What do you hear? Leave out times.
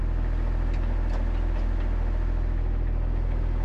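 Tractor engine idling steadily, loud and close, with a deep even hum.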